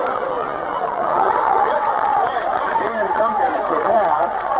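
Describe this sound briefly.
Crowd of spectators chattering and calling out, many voices overlapping into a steady babble with no single clear speaker.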